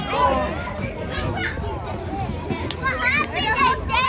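Young voices shouting and calling out across a soccer field, with a short burst at the start and more calls from about three seconds in, over open-air background noise.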